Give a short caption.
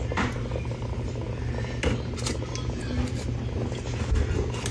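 Seasoning shaker being shaken over a pot of simmering soup.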